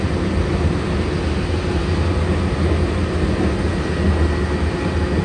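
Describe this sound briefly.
Walt Disney World monorail running, heard from inside the car.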